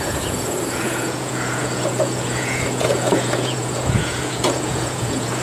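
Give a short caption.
Scattered light clicks and knocks of hands working a leather drive belt through the underside of a treadle sewing machine, over a steady high-pitched insect trill.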